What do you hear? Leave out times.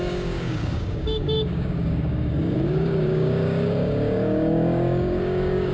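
Aprilia Tuono V4 Factory's V4 engine heard from onboard, rising in pitch on several pulls and dropping back between them.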